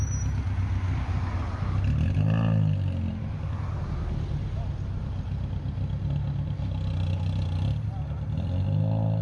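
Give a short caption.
Historic Fiat Ritmo rally cars' petrol engines running.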